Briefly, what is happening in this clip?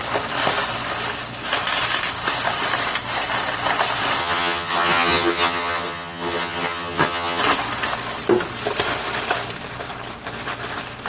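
Clear plastic packaging bag of empty lip gloss tubes crinkling and crackling as it is handled and turned, with small clicks from the tubes inside.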